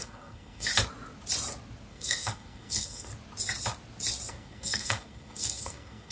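Small RC car steering servo buzzing faintly in short bursts, about one every two-thirds of a second, as it sweeps the front wheels from full lock to full lock. Near the end a thin steady high-pitched tone sounds for about a second.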